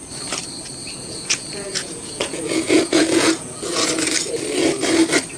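A tender bamboo shoot being peeled and sliced into rings with a knife: scattered crisp scrapes, rips and clicks, busier in the second half. A steady high insect chirr runs underneath.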